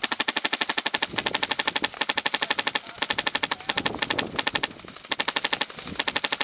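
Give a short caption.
HPA-powered airsoft light machine gun, a Classic Army Stoner with a PolarStar Jack engine, firing full-auto: long strings of rapid, evenly spaced sharp shots, broken by short pauses between bursts.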